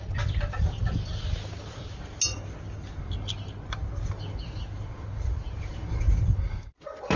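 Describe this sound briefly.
Light metallic clicks and clinks of steel parts and a screwdriver being handled while fitting a belt grinder's spring-tensioned wheel bracket.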